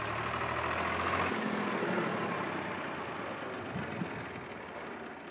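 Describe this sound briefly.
Swaraj tractor's diesel engine running steadily as the tractor drives close past, pulling a tine cultivator.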